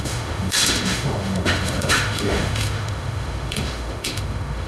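A small steel screwdriver picks and pries inside the valve pockets of an aluminium motorcycle cylinder head, making scattered sharp metallic clicks and light scrapes. The loudest click comes about a second in, with a few more spread through the rest.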